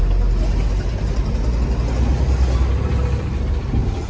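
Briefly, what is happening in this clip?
Diesel engine of a BharatBenz truck running under way, heard inside the cab as a steady low drone with road noise.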